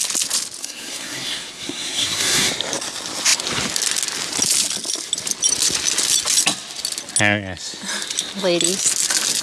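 Steel logging chain clinking and rattling, a string of sharp metallic clinks as it is wrapped around a log and hooked for skidding.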